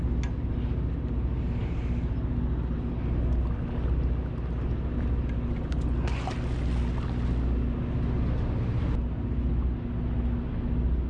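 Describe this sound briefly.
A party boat's engine running with a steady low hum, over wind and sea noise.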